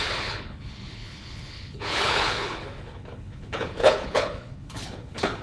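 A person blowing up a rubber balloon: two long breaths into it, each about a second, then several sharp squeaks and rubbing sounds of the rubber being handled at the neck in the second half, the loudest about four seconds in.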